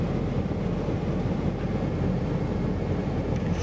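Steady low rumble of a vehicle running, heard from inside its cabin.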